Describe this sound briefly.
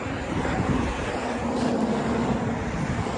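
Large diesel engine of heavy earthmoving equipment running steadily, a continuous drone.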